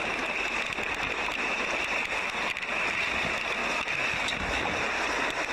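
Steady loud rush of water and wind as a surfboard is towed at speed through the wake of a motorboat, with spray and wind hitting the board-mounted microphone.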